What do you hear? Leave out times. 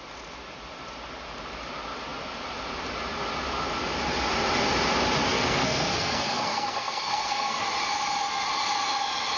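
Container freight train passing at speed behind an electric locomotive.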